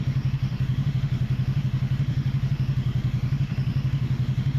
Sound effects > Other mechanisms, engines, machines
puhelin clip prätkä (17)
Supersport, Motorcycle, Ducati